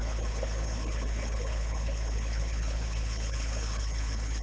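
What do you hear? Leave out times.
Drain jetting unit's engine running steadily, a constant low hum, while its high-pressure hose works inside the drain to clear the blockage.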